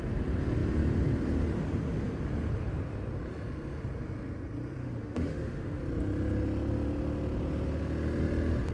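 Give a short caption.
Motorcycle engine running while riding.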